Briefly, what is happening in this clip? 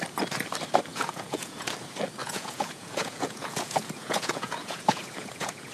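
Hooves of a led donkey clip-clopping at a walk on a gravel path, mixed with people's footsteps.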